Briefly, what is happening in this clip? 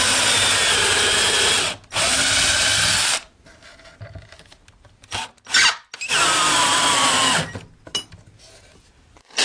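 Power drill working into plywood in bursts.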